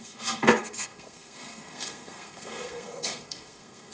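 Handling noise of a glass sheet and a wooden silkscreen frame being moved and set down: a few light knocks and clinks, the sharpest about two-thirds of a second in.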